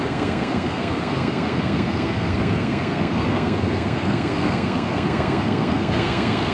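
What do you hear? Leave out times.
Sea surf breaking and washing up a sandy beach: a steady rush of waves.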